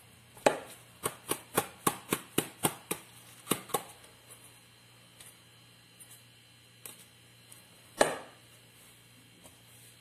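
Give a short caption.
Plastic pot of dry seasoning being knocked against a hard surface to settle and pack the seasoning down.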